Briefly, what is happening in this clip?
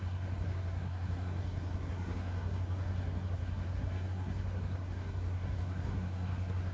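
Honda gasoline engine of a portable bandsaw sawmill idling steadily with a fast, even pulse.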